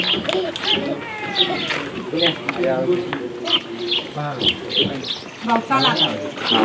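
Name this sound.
bird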